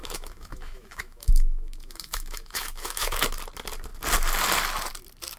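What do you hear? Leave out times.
Foil wrapper of a Hoops basketball card pack crinkling and tearing as it is ripped open by hand.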